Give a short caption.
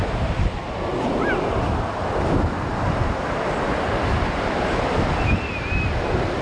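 Ocean surf breaking and washing up the beach, swelling and easing in waves, with wind rumbling on the microphone.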